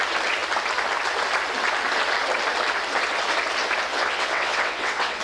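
Audience applauding: many people clapping together, the clapping dying away near the end.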